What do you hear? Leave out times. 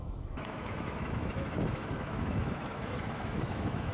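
Wind rumbling on the microphone.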